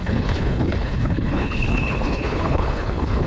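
Wind buffeting the microphone as a loud, steady rumble and rush. About halfway through, a thin, steady high tone sounds for about a second.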